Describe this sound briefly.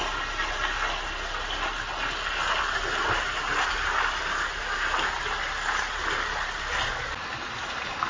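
Fountain jets splashing into a shallow basin: a steady rush of falling water.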